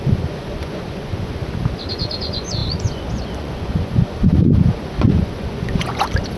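Low, irregular thumps and knocks from a small boat being handled and rocking on the water, loudest a little before the middle, with a sharp knock just after. About one and a half seconds in, a bird gives a quick run of about six high chirps, and near the end there is a brief falling call.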